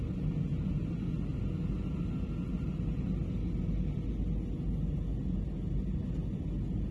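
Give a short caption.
Passenger airliner in flight, heard from inside the cabin: a loud, steady low rumble of engine and airflow noise with a faint steady hum above it.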